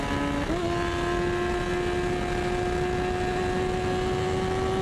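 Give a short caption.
BMW S1000RR sport motorcycle's inline-four engine under way.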